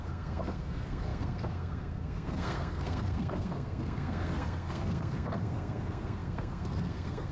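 Wind buffeting the microphone over water lapping against the hull of a drifting fiberglass center-console boat, with a few small slaps.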